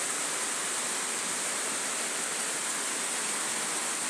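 Heavy rain pouring down, a loud, steady, even hiss.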